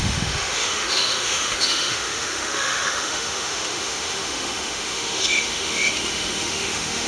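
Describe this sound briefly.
A motor vehicle passes by.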